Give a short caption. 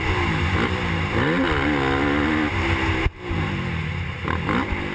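Suzuki LTR450 quad's single-cylinder four-stroke engine under hard riding, revving up through the gears and dropping off again and again as the throttle is rolled on and off. There are short throttle-off dips several times.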